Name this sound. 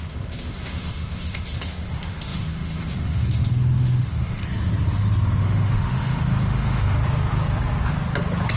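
engine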